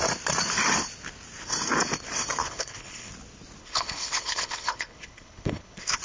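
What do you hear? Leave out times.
Hand auger's spiral steel blade scraping and crunching through soil as it is turned into the ground, in repeated gritty bursts with the turns, with occasional sharp clicks.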